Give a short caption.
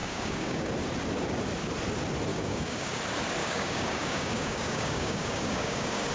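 Sea surf breaking and washing over shoreline rocks: a continuous, steady rush of water.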